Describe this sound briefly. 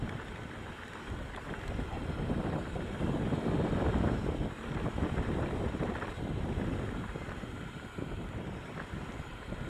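Ibis Mojo HD3 mountain bike rolling along a dirt singletrack: tyre rumble and wind buffeting the microphone, with a few sharp clicks and rattles.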